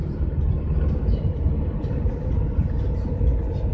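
Inside the cab of a GAZelle van at highway speed: a steady low rumble of engine and tyres on the road, with a faint steady hum above it.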